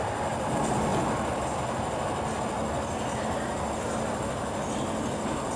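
MTR diesel engineering train running away down the tunnel just after passing through the platform: a steady rumble with a faint hum and a few faint irregular clicks.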